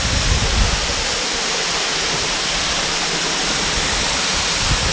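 Steady rush of water from a waterfall cascading over rocks.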